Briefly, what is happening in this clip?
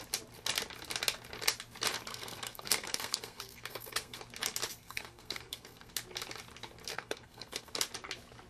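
Plastic candy bag of gummy Skittles crinkling irregularly as it is handled.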